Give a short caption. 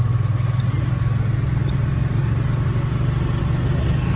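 A vehicle's engine runs with road and wind noise, heard from inside the moving vehicle.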